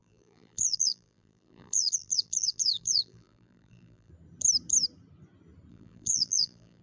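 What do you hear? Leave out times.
A caged white-eye (pleci) sings short bursts of rapid, high-pitched chirping notes.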